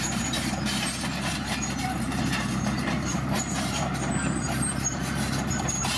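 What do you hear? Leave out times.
Komatsu D41PX crawler bulldozer's diesel engine running steadily while it pushes and spreads dirt and gravel.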